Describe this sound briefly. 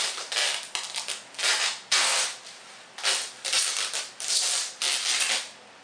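Bubble wrap being squeezed and twisted by hand: irregular quick pops and clicks with longer bursts of crackling plastic, several bubbles bursting at once.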